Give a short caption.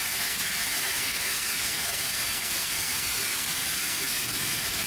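Steady hiss of a robotic car-body assembly cell, with a faint machinery hum and scattered faint clicks.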